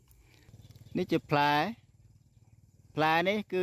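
A man speaking Khmer in two short phrases, with a faint low rumble in the pauses between them.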